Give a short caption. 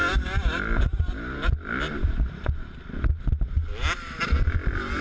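Motocross dirt bike engine revving hard and gliding up and down in pitch under acceleration, with gusts of wind noise on the helmet-mounted microphone.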